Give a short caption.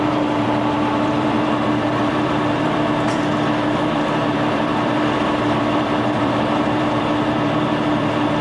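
Blanchard 22K-42 vertical-spindle rotary surface grinder running under power, its 50 hp grinding-wheel spindle and magnetic chuck turning as the wheel is fed down. A steady mechanical drone.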